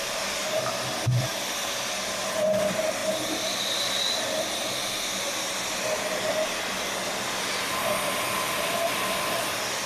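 Dyson cordless stick vacuum running steadily with a small nozzle, cleaning up a mess on a table mat. A single thump sounds about a second in, with a smaller knock a little later.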